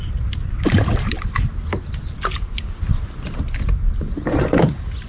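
Short hollow knocks and clatter on a plastic fishing kayak as a caught fish is handled at its side, with two louder splashing sounds, about half a second in and near the end.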